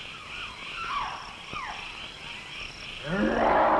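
A steady pulsing chirping of insects with a few short falling whistled calls. About three seconds in, a loud sustained low call with many overtones swells in and holds.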